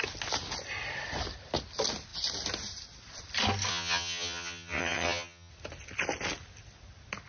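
Aged wood chip mulch being pushed and spread by hand, giving an irregular rustle and crackle of chips with a few sharper knocks.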